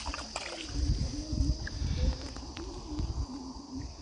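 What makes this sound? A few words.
rustling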